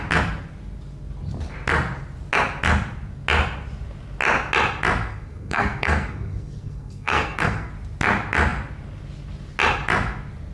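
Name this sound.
knocking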